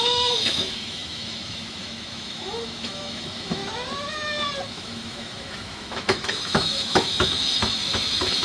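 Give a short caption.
Toddlers' short wordless squeals and calls, each rising and falling in pitch, with scattered knocks of a ball and small feet on the tiled floor.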